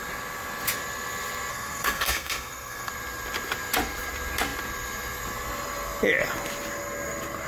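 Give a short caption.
Steady electrical whine and hum, with several pitches held level, from a running heat-pump setup and its variable-frequency drive. Several sharp irregular clicks sound through it.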